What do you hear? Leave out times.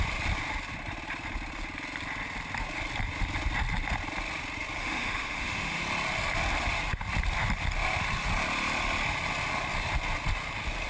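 Dirt bike engine heard from on board, revving up and down over and over as it is ridden along a rough woods trail, with a sharp knock now and then.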